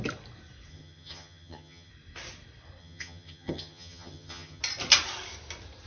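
Roasted chestnuts being peeled by hand: scattered small cracks and clicks of the shells, with a few light knocks, the loudest a short scrape about four and a half seconds in.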